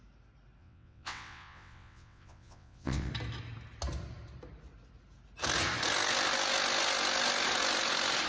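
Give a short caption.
A few sharp metal knocks.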